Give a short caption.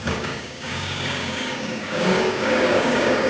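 Cordless drill with a hole saw and pilot bit cutting through the steel wall of a 55-gallon drum.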